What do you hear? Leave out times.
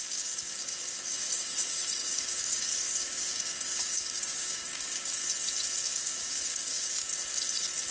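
Cornstarch-battered sea robin pieces frying in hot oil in a skillet: a steady, loud sizzle.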